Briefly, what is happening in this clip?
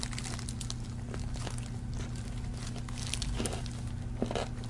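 Close-miked eating of a battered fried chicken drumstick: bites and chewing with irregular crunches and crackles of the crispy coating, along with the crinkle of a disposable plastic glove, over a steady low hum.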